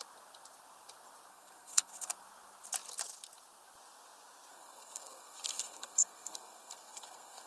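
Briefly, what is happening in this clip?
Great tits at a seed feeder.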